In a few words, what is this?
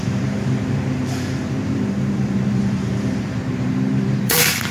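air rifle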